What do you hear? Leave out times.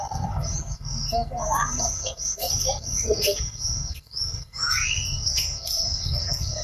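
Birds chirping in the evening, faint: a steady stream of short, high chirps.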